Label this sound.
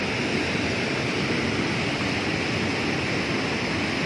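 weir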